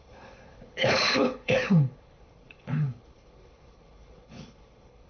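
A man coughing twice, about a second and one and a half seconds in, then clearing his throat briefly around two and a half seconds in.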